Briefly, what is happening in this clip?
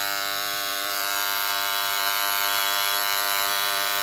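EBS 260 HandJet handheld inkjet printer buzzing steadily at one pitch while it purges cleaning fluid out through its nozzles with the trigger held.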